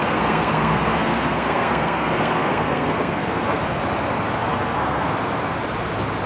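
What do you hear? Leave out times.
Steady city street traffic noise, an even rushing hum.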